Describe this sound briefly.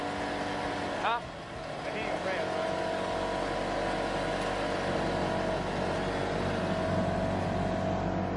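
Polaris RZR side-by-side UTV engine running hard under throttle, its pitch rising and falling with speed.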